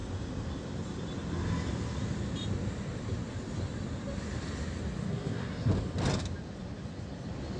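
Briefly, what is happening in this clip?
Road and engine noise inside a moving passenger van: a steady low rumble with a few short knocks along the way.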